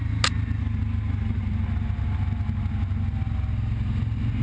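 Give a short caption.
ATV engine running as the quad is ridden along a rough dirt trail, its engine note shifting with the throttle.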